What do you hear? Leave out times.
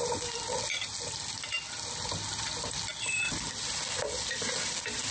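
Food frying in a pan, a steady sizzle of hot oil, with a spatula knocking and scraping against the pan while it is stirred.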